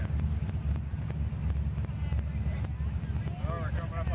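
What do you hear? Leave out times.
Engine of a 1967 Oldsmobile convertible running in a steady low rumble as the car cruises slowly.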